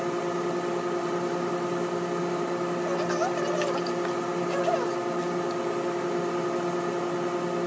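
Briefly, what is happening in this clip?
A steady hum made of several fixed tones that does not change.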